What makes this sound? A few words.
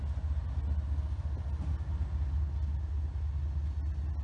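diesel locomotive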